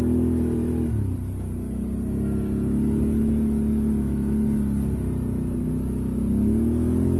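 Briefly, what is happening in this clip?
ATV engine pulling steadily along a dirt trail.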